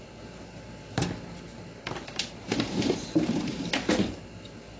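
Scattered sharp clicks and knocks with some rustling as objects are handled, the loudest knocks about half a second in and about three and a half seconds in; no motor is running.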